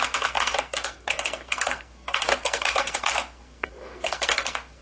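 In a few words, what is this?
computer keyboard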